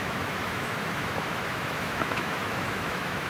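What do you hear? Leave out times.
River water rushing steadily, an even hiss of flowing water.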